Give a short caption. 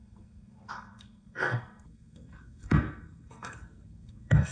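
A thrown tennis ball knocking and thudding against surfaces indoors: about five separate knocks at uneven gaps.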